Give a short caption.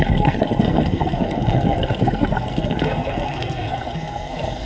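Underwater sound of scuba diving, muffled through a camera housing.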